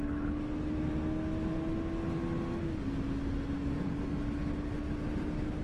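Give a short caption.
KTM Duke 250's single-cylinder engine accelerating through the gears.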